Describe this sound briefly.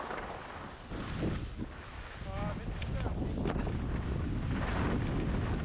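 Wind rushing over an action camera's microphone as a skier descends a snow slope, with the hiss of skis on the snow.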